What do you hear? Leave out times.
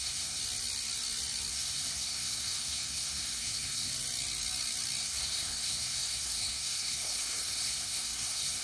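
Quanta three-pawl rear fat-bike hub freewheeling as the spun rear wheel coasts, its pawls clicking too fast to count and blending into a steady ratcheting buzz.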